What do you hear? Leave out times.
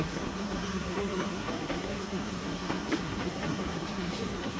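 Train running at a station platform: a steady rumble with a low hum and a few faint clicks.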